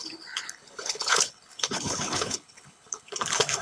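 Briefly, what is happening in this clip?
A flock of house crows feeding from a plastic tub and off concrete: many small pecks and taps with soft scattered calls, and a few louder brief rustles of wings.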